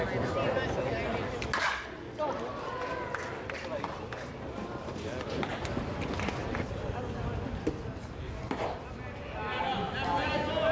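Indistinct voices of players and spectators at a baseball game, with a few sharp knocks from the ball being thrown and caught.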